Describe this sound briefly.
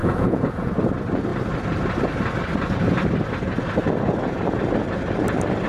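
Small motor launch under way, its engine running steadily in a dense, even noise.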